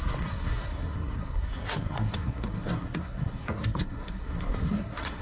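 Steady low rumble of a small fishing boat's engine, with several short sharp sounds between about two and five seconds in.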